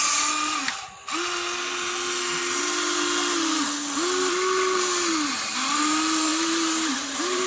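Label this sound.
RC excavator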